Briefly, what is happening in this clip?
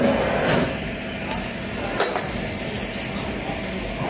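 Tubeless car tyre puncture repair: a mechanic works a plug-insertion tool into the tread.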